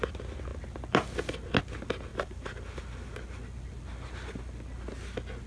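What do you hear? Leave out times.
Fingernails picking and scraping at a sticker on a packaged booklet, with scattered sharp clicks and taps.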